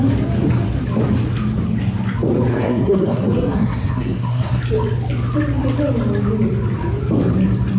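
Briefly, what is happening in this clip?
Indistinct voices of people talking nearby, over a steady low hum.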